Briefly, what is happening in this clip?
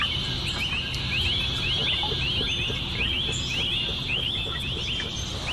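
Outdoor wildlife ambience.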